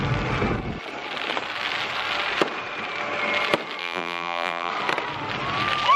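Fireworks crackling and popping overhead, with a few sharp bangs. About six seconds in, the cruise ship's horn starts up, a loud held blast of several notes at once.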